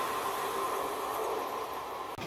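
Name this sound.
passing train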